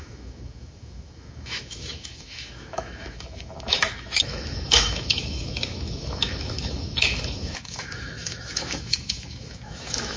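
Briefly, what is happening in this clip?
Scattered clicks, clinks and rattles of hand tools and small metal motorcycle parts being handled.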